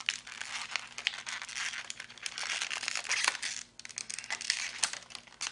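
Stiff plastic blister packaging of a RAM stick crinkling and crackling with irregular clicks and snaps as it is pried open by hand. The RAM is stuck fast in the pack. There is a brief lull about three and a half seconds in.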